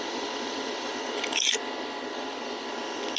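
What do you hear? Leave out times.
Small hand tools working a jumper wire onto a laptop motherboard, fitted in place of a blown inductor: a few short scratchy snips and scrapes.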